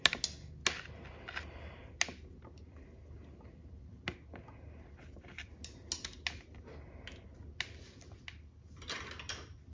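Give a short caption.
Irregular small clicks and light taps from hands working the front brake lever, brake-light switch and its wiring on a motorcycle handlebar.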